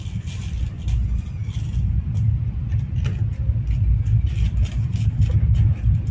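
Irregular crackling and ticking of a stick-welding rod arcing on DC power from a battery bank, over a steady low rumble.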